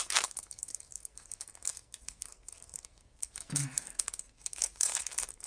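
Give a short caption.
Thin clear plastic bag around a stack of trading cards crinkling and crackling as hands handle it and pull it open.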